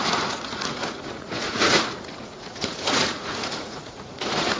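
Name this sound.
plastic sheet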